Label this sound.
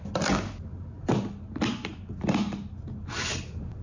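tap water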